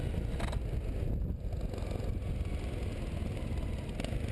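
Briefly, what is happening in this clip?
Honda CRF250M's single-cylinder four-stroke engine heard onboard at speed.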